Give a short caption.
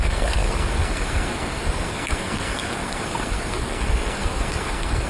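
Kayak paddling on calm water: soft paddle dips with scattered drips and small splashes, over patches of low rumble.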